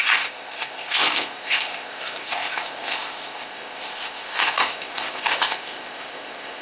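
Handling noises: a plastic chopping board and a steel ruler being moved and set down on a cutting mat, giving a few sharp clicks and rustles. The loudest click comes about a second in, and another cluster about four and a half seconds in.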